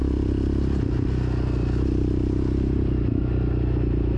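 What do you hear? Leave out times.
Yamaha Raptor 700 quad's single-cylinder four-stroke engine running loud under throttle as the quad pulls away and rides on, its pitch rising and falling with the throttle while the clutch is tested for slipping.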